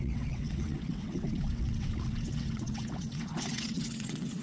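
Water splashing as a hooked largemouth bass thrashes at the surface beside a kayak, loudest about three and a half seconds in, over a steady low rumble with small clicks.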